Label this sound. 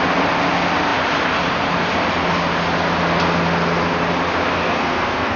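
airliner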